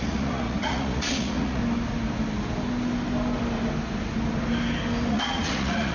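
Steady low machinery hum holding one constant pitch, with a few sharp clicks and knocks about a second in and again about five and a half seconds in.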